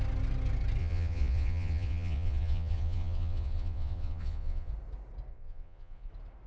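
Air-cooled flat-six of a classic Porsche 911 Carrera pulling away, a loud low exhaust rumble that fades from about five seconds in as the car drives off.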